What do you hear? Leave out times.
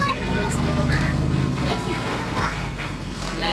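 The engine of an open-sided safari tour truck running at low speed, its hum shifting pitch a few times, under children's voices and passenger chatter.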